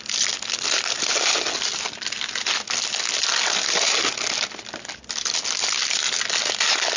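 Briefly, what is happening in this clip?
Panini Select trading-card pack wrappers crinkling and tearing in near-continuous handling as packs are opened, with a few short pauses.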